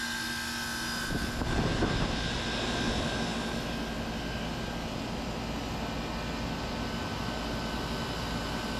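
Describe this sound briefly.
Outdoor unit of a 2002 Lennox Merit 10 SEER 1.5-ton heat pump starting up in cool mode.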